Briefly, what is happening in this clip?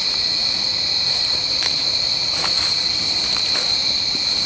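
Steady high-pitched chorus of night insects calling together without a break, with occasional footsteps crunching on a leaf-littered trail.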